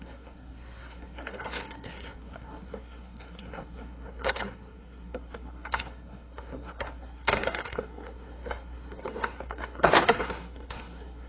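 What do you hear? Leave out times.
Plastic retaining clips snapping loose as the leading-edge trim of a VW New Beetle convertible top is pulled down by hand.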